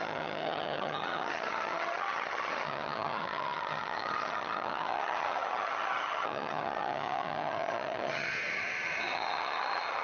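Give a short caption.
Basketball game in a gym: a steady din of crowd voices and cheering with the ball bouncing on the hardwood floor.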